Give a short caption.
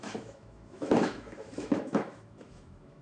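Cardboard boxes being handled.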